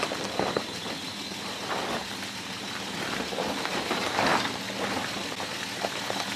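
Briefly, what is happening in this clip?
Nissan Patrol 4WD crawling up a steep, loose rocky track: the engine runs low and steady under tyres crunching and popping over rocks.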